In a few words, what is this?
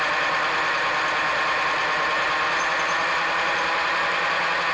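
milling machine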